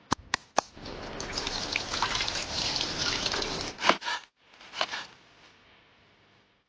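Water poured from a bowl splashing into a stone sink for about three seconds, for rinsing. A few short sharp clicks come before it and a couple of brief knocks after.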